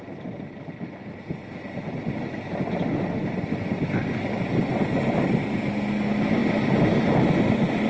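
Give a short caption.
Motorcycle engine running at a steady cruising speed on a dirt road, with wind rushing over the microphone.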